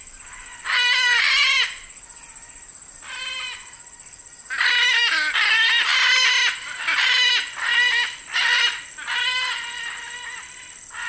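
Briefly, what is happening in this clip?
Blue-throated macaw calling.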